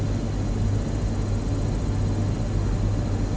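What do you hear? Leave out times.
Steady low hum of room and equipment noise.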